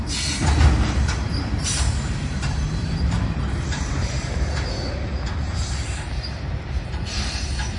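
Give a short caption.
The tail of a freight train of open hopper cars passes and rolls away, its wheel rumble and clatter fading steadily as it recedes.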